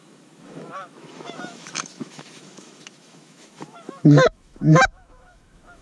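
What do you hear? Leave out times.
A flock of geese honking, many short overlapping calls at a distance.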